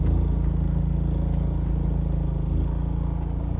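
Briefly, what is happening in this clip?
Suzuki Smash Revo single-cylinder four-stroke motorcycle engine running as it rides over a rough, rocky dirt track.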